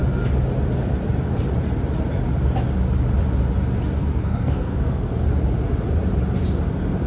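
Interior noise of a moving Dubai tram: a steady low rumble and hum of the tram car running along the track.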